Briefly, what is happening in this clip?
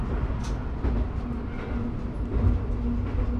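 Diesel railcar running along the line, heard from inside near the cab: a steady engine and rolling noise.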